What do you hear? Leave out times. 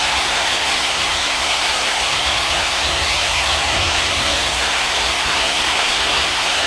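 Steady rushing of a shallow mountain stream flowing over stones and gravel, even throughout.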